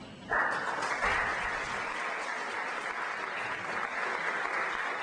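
Audience applauding. The clapping breaks out suddenly about half a second in and keeps going steadily.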